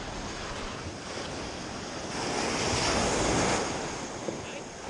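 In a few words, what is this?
ocean waves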